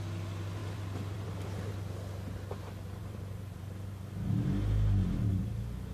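1999 Honda CR-V four-cylinder engine idling steadily, then revved up and back down about four seconds in, with a second rev starting near the end. The engine runs on a home-built coil-on-plug ignition conversion that the owner says runs with no glitching.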